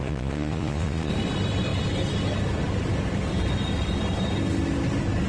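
Steady rumble of street traffic, engines running by.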